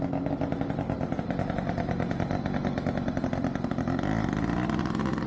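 Small petrol engine of a motorized bicycle running with a rapid, even buzz. Its note changes about four seconds in.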